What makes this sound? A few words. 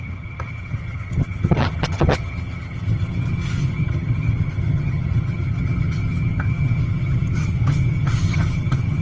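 oil pastel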